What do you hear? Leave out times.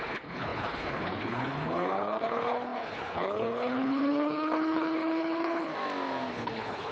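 Off-road 4x4's engine revving hard.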